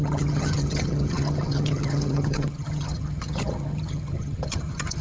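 Outrigger boat's engine running with a steady low hum that drops in level a little under three seconds in, with scattered light splashes and clicks of choppy water around the hull.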